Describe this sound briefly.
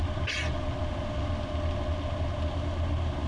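Lancia Delta HF Turbo heard from inside the cabin, cruising at steady speed: a constant low engine and road drone.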